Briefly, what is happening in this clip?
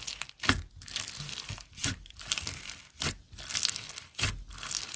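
Lemon Bing slime, made from Elmer's glue and Korean glue, being stretched, squeezed and poked by hand with uneven crackling and sharp popping clicks.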